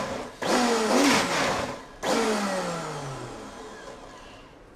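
High-speed countertop blender pulsed in short bursts, about three times, grinding a thick paste of ginger, galangal, turmeric, garlic, shallots and lemongrass with too little water. After the last burst, about two seconds in, the motor winds down with a falling whine.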